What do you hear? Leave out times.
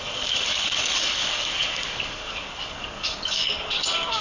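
Flock of red-winged blackbirds and grackles at a platform feeder: a steady chatter of calls.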